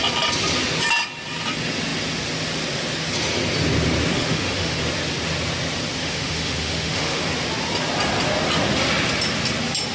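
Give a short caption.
Steel square tubing clinking and knocking as it is handled and fitted, over a steady factory hum.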